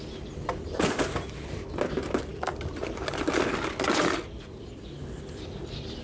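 Clicks and light clatter of small hand tools being handled and set down, in a run of knocks during the first few seconds, then quieter.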